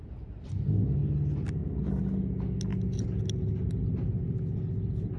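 A motor vehicle engine running at a steady speed, coming in suddenly about half a second in, with a few light clicks from parts being handled.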